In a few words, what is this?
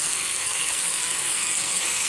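frying chicken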